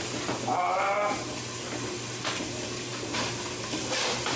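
Raw carnitas meat being squeezed out of a plastic package into a stock pot. A brief wavering vocal sound comes about a second in, then a couple of small clicks and a short crinkling splat near the end.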